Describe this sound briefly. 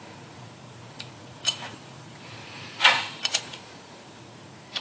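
Hand ratchet clicking as the bolt and Nylock nut on a motorcycle's shifter arm are tightened. Scattered light clicks of the parts being handled come first.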